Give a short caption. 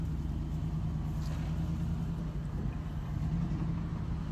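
An engine running steadily.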